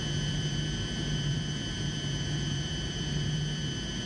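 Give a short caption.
Cabin noise of a Tupolev Tu-154M in flight: its rear-mounted Soloviev D-30KU-154 turbofans running steadily, heard from inside the cabin.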